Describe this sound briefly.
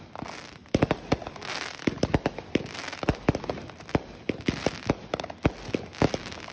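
Aerial fireworks bursting overhead in a rapid, continuous barrage.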